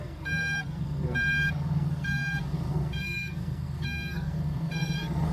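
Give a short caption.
Loaded dump truck's diesel engine running as it backs up.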